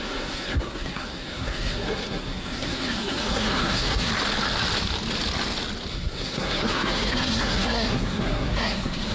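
Mountain bike riding through mud: tyres rolling and splashing on a sodden trail, with wind buffeting the microphone, and a sharp knock about half a second in. The noise swells about halfway through.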